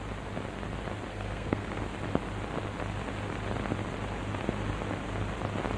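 Soundtrack noise of an old optical film print: a steady hiss scattered with crackles and pops, over a low hum.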